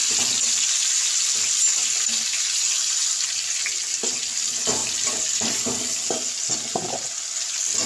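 Mustard oil sizzling steadily in an aluminium kadai as fried pumpkin and potato pieces are lifted out with a metal spatula and ladle. Scattered scrapes and taps of the metal utensils against the pan and a steel bowl, more of them in the second half.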